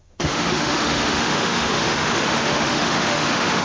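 Steady rushing of water released through a raised spillway shutter of the Cheruthoni dam, starting suddenly about half a second in.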